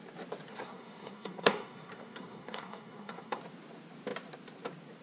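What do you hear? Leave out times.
Plastic clicks and snaps of a car instrument cluster's housing clips being pried loose with a small metal pick tool made from an engine oil dipstick. Irregular light clicks with several sharp louder snaps.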